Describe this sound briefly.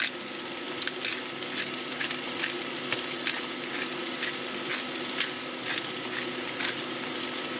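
Bacon, onions, noodles and eggs frying in margarine in a pan.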